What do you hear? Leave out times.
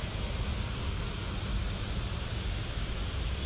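Wind buffeting the microphone outdoors: a steady, gusting rush heavy in the low end, with no distinct events.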